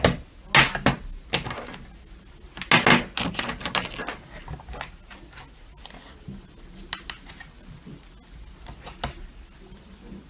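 Sharp clicks and knocks of a plastic blush palette and makeup brushes being handled, in quick clusters over the first four seconds, then a few lighter taps.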